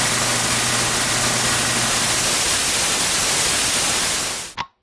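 Loud TV-static hiss with a low steady hum under it for the first half. The static fades away just before the end, and two short clicks follow before it cuts off.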